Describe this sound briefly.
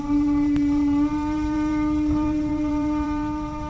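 Electric motor and propeller of a Skyhunter FPV plane at full throttle for takeoff.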